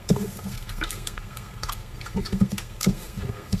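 Plastic Transformers Bludgeon action figure being handled during transformation: scattered light clicks and taps of its plastic parts and joints, with a quick cluster of clicks about two and a half seconds in.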